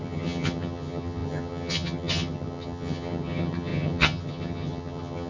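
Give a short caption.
Wet eating sounds from someone eating seafood-boil crab by hand: a scattering of short smacks and sucks from lips and fingers.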